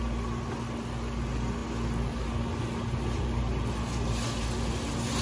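Large pot of papaitan broth boiling on a stove: a steady low rumble with a faint constant hum.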